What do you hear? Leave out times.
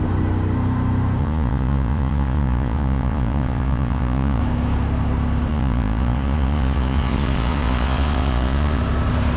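Vehicle engine running steadily with road noise, heard from on board while riding along a street.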